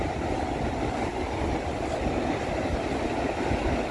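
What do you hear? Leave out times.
Steady rumble of wind buffeting the microphone over the wash of surf breaking on the beach.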